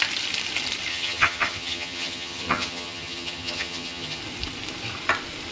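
Chopped garlic and dried red chillies sizzling in hot mustard oil, with scattered sharp pops. The sizzle is loudest at the start, just after the garlic goes in, and slowly eases off.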